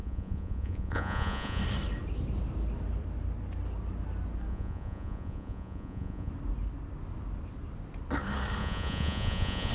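FPV drone motors spinning at idle on the ground, with a steady low rumble from the prop wash on the onboard camera's microphone. There is a short throttle blip about half a second in. Near the end the motors spool up into a sharply rising whine as the drone throttles up to take off.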